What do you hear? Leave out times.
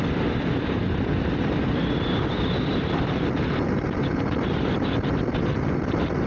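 Motorcycle riding at a steady road speed: constant wind rush over a helmet-mounted microphone mixed with engine and road noise, with no change in pace.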